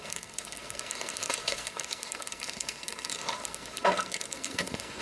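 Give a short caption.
Small kindling fire crackling in a Winnerwell metal tent stove, with sharp knocks and clatters as split kindling sticks are laid onto the fire grate, about half a dozen of them louder than the rest.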